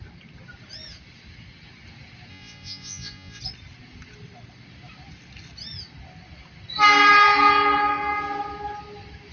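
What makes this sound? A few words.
train horn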